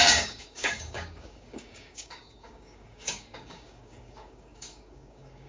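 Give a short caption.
Lengths of copper pipe and bends clinking and knocking against each other and the floor as they are handled, with scattered scrapes and rustles.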